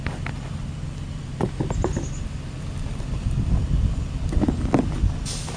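Camera handling noise: scattered knocks and rubbing against the microphone over a steady low rumble.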